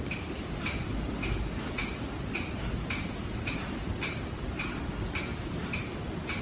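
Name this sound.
ticking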